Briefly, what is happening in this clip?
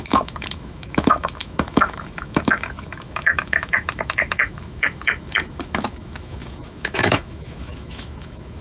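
Plastic bottles and their screw caps handled on a tabletop.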